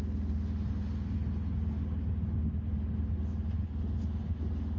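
Sailboat's engine running steadily under way, a constant low drone with even harmonics, pushing the boat along at about 5 knots.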